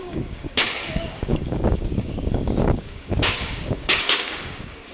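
Gunfire during a police raid: a sharp crack about a second in, then three more close together past the middle, each echoing off the buildings, with a low rumble between the first two.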